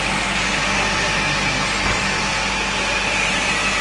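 Steady noise of running machinery: an even drone with a faint high whine held throughout.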